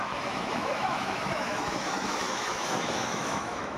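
Ground fountain firework (anar) hissing steadily as it throws up sparks, the hiss growing sharper about halfway through.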